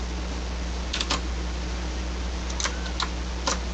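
Scattered keystrokes on a computer keyboard: a quick run of three clicks about a second in, then a few single clicks near the end, over a steady low hum.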